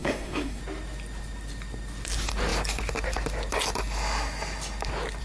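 Soft clicks from a sheltie puppy chewing on a toy, then a couple of seconds of knocks and rustling as the camera is handled, loudest about two and a half seconds in.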